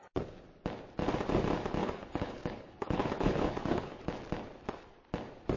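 Fireworks going off: a rapid series of sharp bangs with crackling between them, starting abruptly just after the start.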